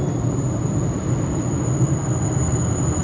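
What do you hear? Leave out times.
Porto Metro CRRC light-rail tram running with a continuous low rumble.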